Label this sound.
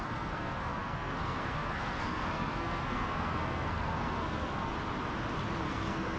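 traffic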